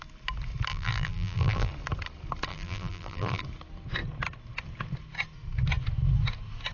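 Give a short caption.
Irregular sharp clicks and knocks, with two swells of low rumbling noise.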